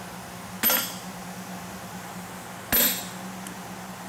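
Two blows of a farrier's hammer on a red-hot steel tong jaw lying on the anvil, about two seconds apart, each a sharp metallic strike with a short ring; the blows set a tight corner in the jaw of a pair of hot fitting tongs. A steady low hum runs underneath.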